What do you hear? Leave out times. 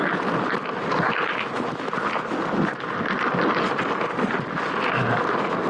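Gravel bike rolling fast down a dirt singletrack: the knobby tyres crunching over dirt and small stones, with frequent irregular clicks and rattles from the bike as it bounces.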